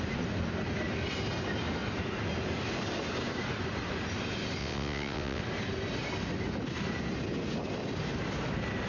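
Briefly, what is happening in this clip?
Train cars rolling past at close range: a steady, loud clatter of steel wheels on the rails, with a faint wheel squeal at times.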